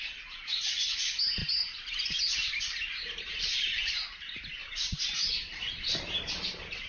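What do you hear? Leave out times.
Small cage birds chirping, many high calls overlapping.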